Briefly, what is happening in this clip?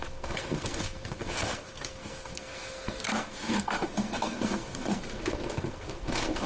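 Cardboard box and its packaging being handled as a boxed radio is eased out: scraping, rustling and crinkling with scattered sharp knocks and clicks.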